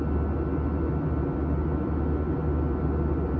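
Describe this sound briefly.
Steady cabin noise inside an Airbus A321-211 in cruise: the even drone of its CFM56 turbofans and rushing airflow, with a thin steady whine above it.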